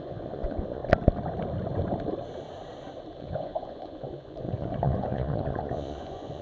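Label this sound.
scuba bubbles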